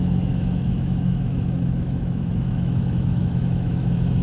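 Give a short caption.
Diesel engine of a 1975 Dodge Bighorn tandem-axle tractor running steadily under way at cruising speed, heard from inside the cab as a continuous low drone.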